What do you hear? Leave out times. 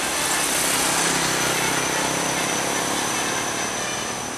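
Tour bus's diesel engine pulling up a winding incline and passing close by, mixed with the noise of passing cars.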